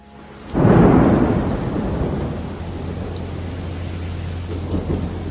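Thunderstorm ambience: steady rain, with a loud thunderclap about half a second in that rumbles and slowly fades away.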